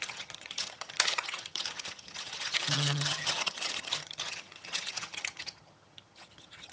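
Thin clear plastic zip-lock bag crinkling and rustling in a stream of quick, irregular crackles as a resin bust is worked out of it. The rustling dies down about five and a half seconds in.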